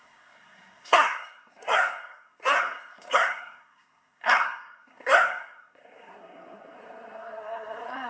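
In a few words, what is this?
dog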